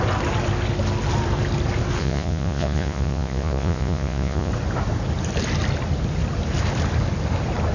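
Low, steady seaside rumble of wind and water against the breakwater, with a few faint ticks.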